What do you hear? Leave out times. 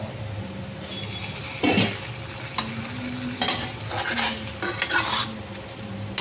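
Chopped chicken intestines sizzling in a nonstick frying pan while a spatula stirs and scrapes them in repeated irregular strokes.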